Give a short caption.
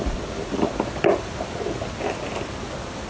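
Hard plastic first aid kit case being handled and worked open: scattered clicks and knocks from the plastic.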